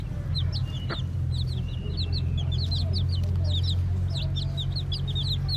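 Baby chicks peeping: a dense, overlapping run of short, high chirps, several a second, over a steady low hum.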